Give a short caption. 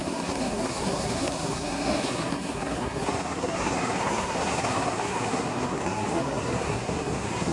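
HH-60W Jolly Green II helicopter running on the ground, its twin turboshaft engines and turning rotor making a steady, dense noise.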